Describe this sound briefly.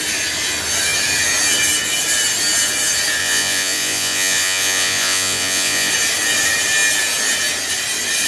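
Three-roll plate bending machine rolling a heavy steel plate (about 10 mm thick), with a continuous mechanical rumble and grind of the rollers and drive.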